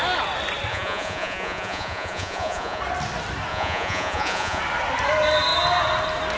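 Volleyball gym din: balls thudding on the hardwood floor and being struck, with players' and spectators' voices calling across the hall.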